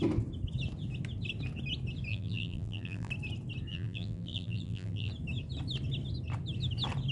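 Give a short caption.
Young chickens peeping and chirping continuously in a busy, overlapping chorus over a low steady rumble, with a few sharp taps.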